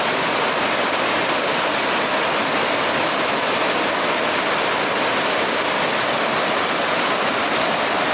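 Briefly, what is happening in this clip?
Waterfall rushing steadily into a rock pool, a constant hiss of falling water.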